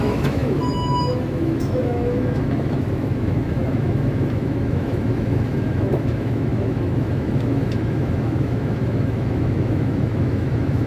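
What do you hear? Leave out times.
Inside a Taipei Metro C371 car (IGBT-VVVF traction) running through a tunnel: a steady, loud rumble of wheels on rail and traction equipment.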